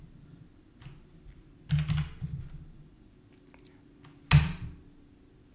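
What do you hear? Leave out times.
Typing on a computer keyboard.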